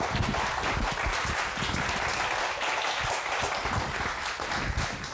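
Audience applauding, a dense spread of many hands clapping that eases off near the end.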